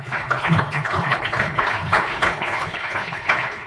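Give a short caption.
Audience applauding.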